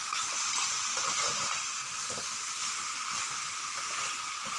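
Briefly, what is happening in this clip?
Chicken pieces sizzling in a metal pan as they are stirred with a metal spoon, which clicks and scrapes against the pan now and then.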